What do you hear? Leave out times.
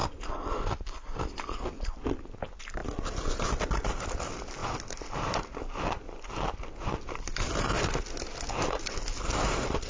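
Close, continuous crunching and chewing of a block of colourful shaved ice, with many crackling bites packed together.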